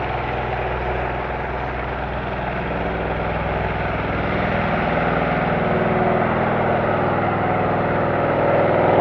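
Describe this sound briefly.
de Havilland Canada DHC-4 Caribou's twin Pratt & Whitney R-2000 radial piston engines and propellers droning in flight.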